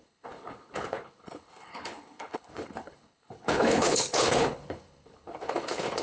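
Lawn-and-garden battery being lowered and worked into its plastic tray: a run of irregular knocks, scrapes and rustles, loudest about halfway through and again shortly before the end.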